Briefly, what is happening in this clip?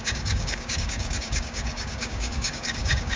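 Steel carving-knife blade rubbed rapidly back and forth on 220-grit sandpaper glued to a wooden board.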